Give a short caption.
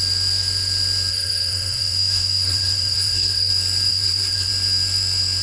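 Solid carbide end mill (Kennametal HARVI I TE, 3/4 inch) cutting A36 steel in a CNC machine: a steady high-pitched whine with a low hum underneath, holding even throughout.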